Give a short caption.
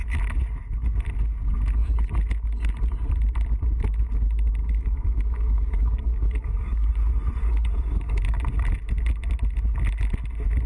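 Heavy wind buffeting and rumble on an action camera carried by a mountain biker riding a rocky trail, with constant knocks and rattles from the bike jolting over stones.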